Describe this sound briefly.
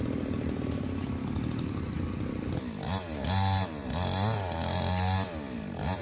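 Chainsaw cutting up a wind-felled tree, its engine revving up and dropping back again and again as it bites into the wood.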